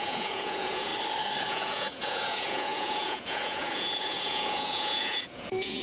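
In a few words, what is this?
power drill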